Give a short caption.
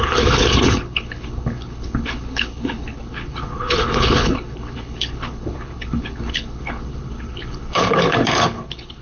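Someone slurping ramyun noodles.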